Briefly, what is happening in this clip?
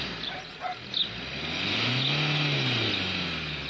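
Van engine of an ambulance stuck in snow, revved up and down again and again as it tries to drive out, with its rear wheels spinning.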